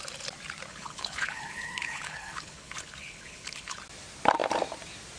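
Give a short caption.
Water poured over sliced bitter melon in a clay pot and sloshed about as the pieces are rubbed clean by hand, with splashing and dripping.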